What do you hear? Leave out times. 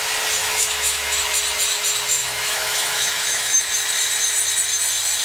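High-speed die grinder porting an aluminium cylinder head: a steady whine over a rasping grind.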